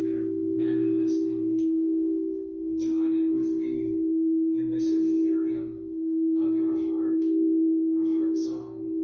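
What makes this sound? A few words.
singing bowl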